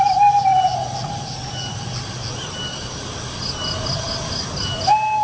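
An owl's long whistled call, rising briefly and then sliding slowly down, given twice: at the start and again about four and a half seconds in. Under it run a rapid series of high pips and a steady low hum.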